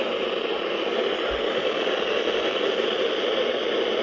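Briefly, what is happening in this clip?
Steady radio static: an even hiss from a radio receiver with no signal coming through.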